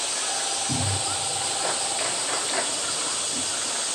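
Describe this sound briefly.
Steady high-pitched hiss of outdoor background noise.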